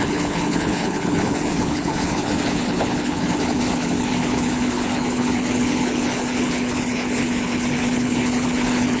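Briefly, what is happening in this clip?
John Deere combine harvester running steadily, its engine and threshing works droning while threshing hand-fed cut mustard plants.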